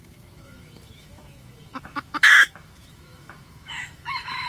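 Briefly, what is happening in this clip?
Red junglefowl hen cackling to call the cock.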